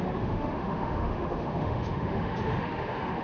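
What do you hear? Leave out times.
Steady rush of road traffic on the bridge close by.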